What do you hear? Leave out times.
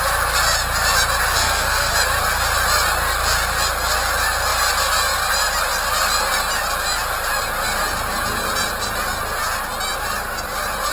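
A large flock of geese flying overhead, a dense chorus of many overlapping honks that fades gradually as the flock passes on.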